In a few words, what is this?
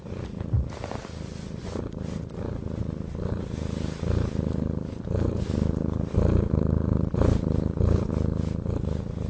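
cat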